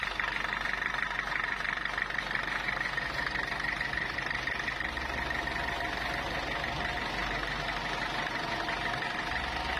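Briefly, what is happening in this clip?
Belt-driven engine powering a sawmill, running steadily with a fast, even knocking beat.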